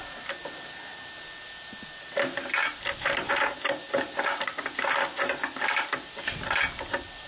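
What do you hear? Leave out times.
Basin wrench tightening the supply-line nut on a faucet's threaded shank under a sink. Quick runs of metallic clicking and rattling come as the jaw grips, turns and is reset, in three spells with short pauses between.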